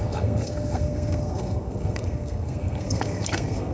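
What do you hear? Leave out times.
Shallow seawater sloshing and lapping at a sandy shore over a steady low rumble.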